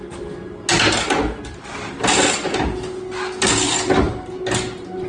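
Metal TV wall-mount bracket being handled against the wall, rattling and scraping in several short clattering bursts about a second apart.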